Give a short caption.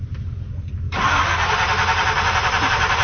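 Off-road Jeep TJ's engine idling low and steady.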